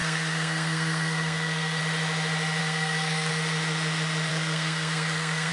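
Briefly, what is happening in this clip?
Festool ETS random orbital sander with a Vlies pad running steadily, buffing paste wax into a plywood top, together with a dust extractor.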